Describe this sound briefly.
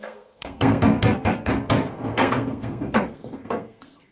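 Metal hammer rapidly striking a hand-held tool set against the rusty steel clamp bolt on a kick scooter's steering tube, knocking the stuck bolt out.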